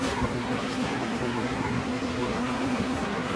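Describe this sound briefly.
Steady machine hum with one constant low tone, even in level throughout.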